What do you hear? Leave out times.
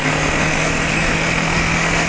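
Maruyama brush cutter engine idling.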